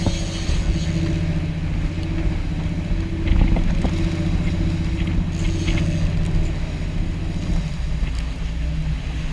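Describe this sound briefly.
Sportfishing boat's engines running steadily under way, with wind and wake noise.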